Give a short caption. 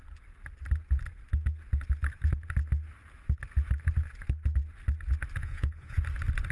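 Downhill mountain bike ridden fast over a rough dirt trail, heard from a helmet-mounted camera.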